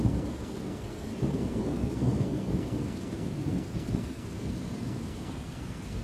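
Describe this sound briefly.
Steady rain falling.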